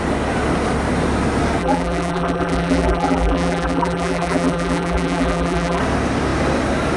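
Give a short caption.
Steady hum of standing locomotives on a busy railway platform, under indistinct chatter of passengers.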